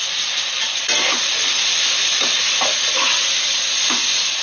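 Prawn masala sizzling in a pot while a metal slotted spatula stirs it. There is a knock about half a second in, then several short scraping strokes against the pot.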